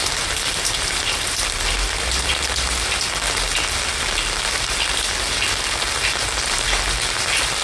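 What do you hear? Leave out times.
Steady rain pattering on wet pavement and on an umbrella overhead, with many single drops ticking close by. A low rumble comes and goes underneath.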